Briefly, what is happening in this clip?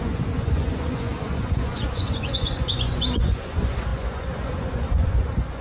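Honeybees buzzing at a busy hive entrance, a steady hum of many bees flying in and out, with short high chirps now and then.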